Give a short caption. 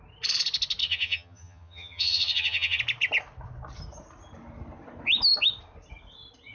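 Caged male leafbird (cucak ijo mini) singing.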